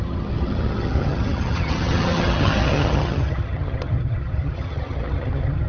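Road vehicle noise: a vehicle passing, swelling to a peak about two and a half seconds in, then an engine running with a steady hum, over a low rumble.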